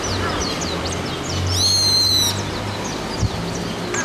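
Small birds chirping repeatedly in the blossoming cherry trees, short quick descending notes. About two seconds in, a loud, steady high-pitched squeal lasts just under a second, over a steady low hum.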